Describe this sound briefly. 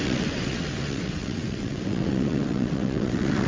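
Recorded ocean surf.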